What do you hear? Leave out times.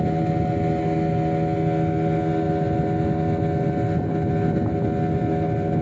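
Motorboat engine running steadily under way, a constant drone with no change in pitch.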